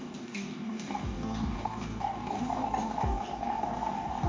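Coffee poured from a moka pot into a ceramic cup: a thin liquid stream trickling steadily into the cup, settling into an even pouring sound about half a second in.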